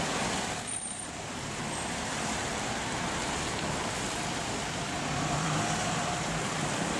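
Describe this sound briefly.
Dense city street traffic, with the 6.2-litre V8 of a Mercedes-Benz C63 AMG Black Series on an aftermarket MHP exhaust running at low speed in the traffic.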